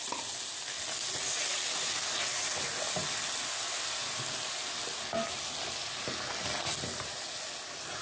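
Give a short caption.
Ground beef and chopped vegetables sizzling in a frying pan.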